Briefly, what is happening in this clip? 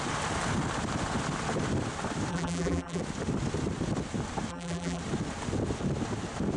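Wind buffeting the microphone over the steady rumble of a vehicle riding along a gravel road.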